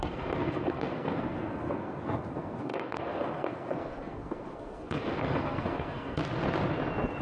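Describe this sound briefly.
Aerial firework shells bursting in a rapid barrage: about a dozen sharp bangs, unevenly spaced, over a continuous rumble and crackle of further reports.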